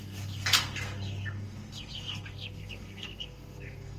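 Young Cornish Rock broiler chickens peeping and clucking, many short high calls, with one brief sharp sound a little under a second in and a low steady hum underneath.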